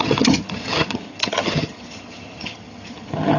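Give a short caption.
Handling noise: a scatter of light clicks and knocks, with a few short muffled rustling patches, as a glass wine bottle is moved about and set down on a tabletop.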